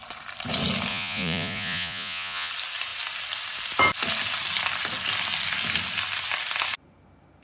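Cubes of yellow pumpkin dropped into hot oil in a cast iron kadai, sizzling loudly from about half a second in, with a single sharp knock midway. The sizzle cuts off suddenly near the end.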